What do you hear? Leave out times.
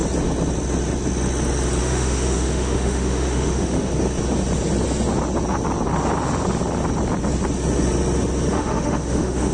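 Boat engine running steadily at speed, a continuous low drone, with wind noise on the microphone.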